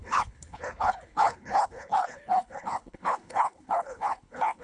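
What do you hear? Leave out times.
A dog barking rapidly, over and over without a pause, with people shouting over it.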